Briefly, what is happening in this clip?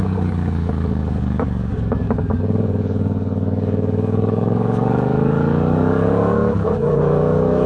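Yamaha R7's 689 cc parallel-twin engine through a TOCE full-system exhaust, riding under way. The pitch climbs as it accelerates and drops sharply at each gear change, several times, with stretches of steady cruising in between.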